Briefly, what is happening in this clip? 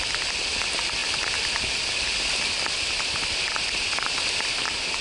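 Steady rain hiss with many raindrops pattering on the camera, over the rush of a swollen, fast-flowing river.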